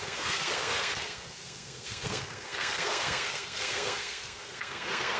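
Small waves washing in on the shore, swelling and fading about every two seconds, with wind on the microphone.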